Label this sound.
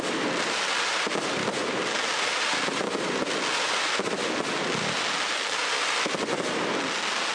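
fireworks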